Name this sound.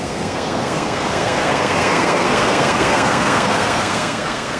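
ocean waves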